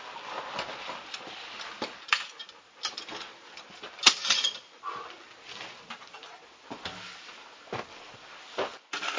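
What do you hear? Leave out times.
Irregular knocks and clatters of cut wooden rounds being handled and set down.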